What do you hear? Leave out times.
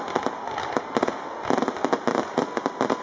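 Aerial fireworks display.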